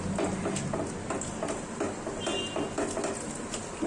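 A spatula stirring a thick yogurt-and-spice masala in a non-stick wok, with quiet, irregular taps and scrapes against the pan.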